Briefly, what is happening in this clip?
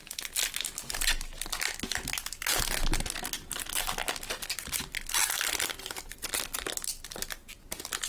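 Foil wrapper of a 1997 Bowman's Best basketball card pack crinkling and tearing as hands peel it open.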